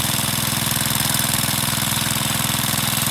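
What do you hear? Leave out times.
Small engine-driven water pump running steadily, drawing water out of a pond through a suction hose.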